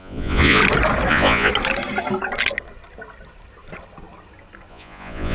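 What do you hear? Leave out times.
A scuba diver's regulator underwater.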